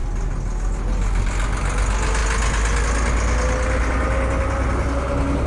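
Heavy diesel truck driving past close by, its engine rumbling low. It grows louder to a peak about halfway through, then eases off as it pulls away.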